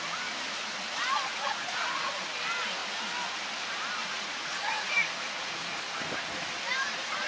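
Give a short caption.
Steady rush of water pouring over a low concrete weir used as a tubing chute, with faint distant voices and shouts of people in the water.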